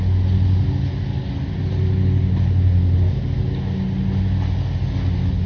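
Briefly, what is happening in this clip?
Steady low motor hum that swells and eases a little in level.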